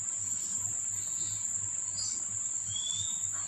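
Steady high-pitched chirring of insects, with a faint short chirp about two and a half seconds in.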